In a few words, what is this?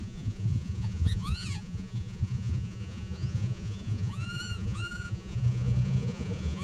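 monkey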